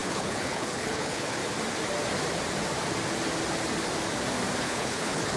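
Steady, even rush of Nachi Falls, a 133 m straight-drop waterfall, its water plunging down the cliff into the plunge pool.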